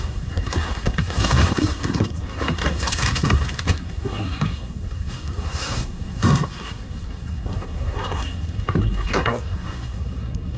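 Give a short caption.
A fishing boat's engine running with a steady low hum, with scattered knocks and thumps on board.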